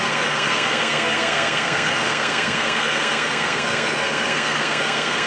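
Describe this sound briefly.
Steady drone of an idling engine or motor-driven machine, holding an even pitch and level throughout.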